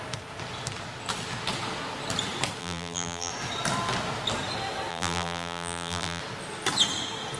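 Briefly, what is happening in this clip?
Indoor volleyball rally: sharp smacks of hands on the ball and of the ball on the wooden floor, short high squeaks of sneakers on the court, and players calling out.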